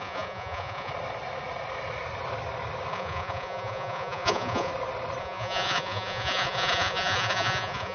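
Model RC Cat 336D excavator's drive motors whirring steadily as it lifts and swings a bucketful of soil. From about halfway through come louder, rasping bursts, thickest near the end.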